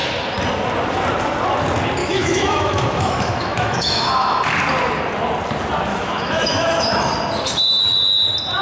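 Live basketball game in a gym: sneakers squeaking in short high chirps on the hardwood court and a basketball bouncing, under indistinct players' voices in the echoing hall.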